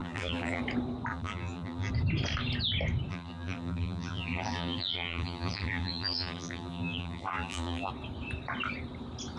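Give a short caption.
Wild birds calling: many overlapping short chirps and quick downward-slurred whistles.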